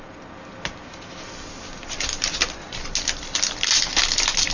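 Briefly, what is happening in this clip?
A foil trading-card pack being torn open and its wrapper crinkled.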